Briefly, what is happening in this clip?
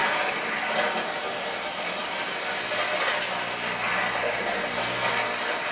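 Model train running on its track, a steady mechanical clatter and whir of wheels and motor, played back from an old videotape through a TV speaker.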